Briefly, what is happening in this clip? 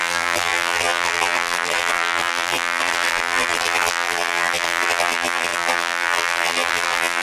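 Audience applauding.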